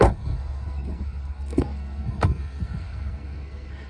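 2023 Chevrolet Silverado 1500 pickup's rear door shutting with a loud thump just after the start. Two sharper knocks follow about two seconds in, over a steady low hum.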